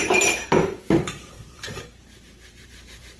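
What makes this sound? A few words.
sieve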